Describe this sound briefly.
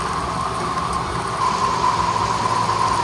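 Steady airliner cabin noise.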